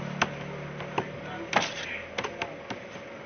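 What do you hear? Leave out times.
Hands working monay bread dough on a metal worktable: irregular knocks, slaps and sharper clicks as the dough pieces are pressed, rolled and set down. A steady hum runs underneath.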